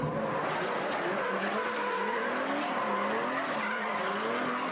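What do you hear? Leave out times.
Drift car's engine revving hard from inside the cabin, its pitch rising and falling again and again as the throttle is worked through the slides.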